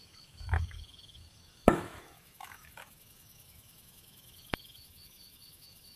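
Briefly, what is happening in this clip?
Steady night-time chorus of calling insects, a high pulsing trill that comes and goes in stretches.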